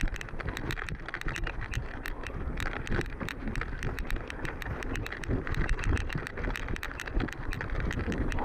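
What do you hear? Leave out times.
Mountain bike ridden over a rough race trail: tyres, chain and frame rattling and clattering without a break, dense irregular knocks over a constant rushing noise.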